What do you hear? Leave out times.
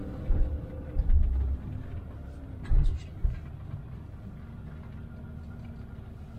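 Motorhome engine and cab rumble heard from inside as the van rolls slowly across a rough car park.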